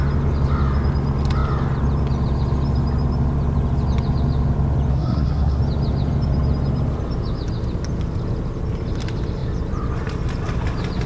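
A low, steady motor drone, most likely a distant motorboat engine, runs under everything and drops in level about six and a half seconds in. Over it a small bird repeats a high, quick phrase about once a second. A few short, lower harsh calls come near the start and again near the end.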